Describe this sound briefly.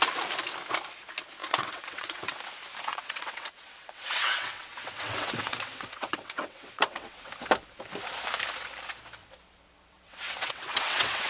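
Rustling and swishing of nylon fabric.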